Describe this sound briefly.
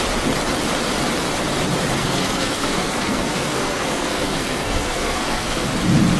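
Steady rain falling, with several low rolls of thunder.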